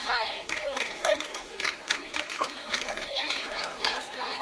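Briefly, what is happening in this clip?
Distant voices of players and spectators at a softball field, chattering and calling out, with a few short sharp clicks or claps among them.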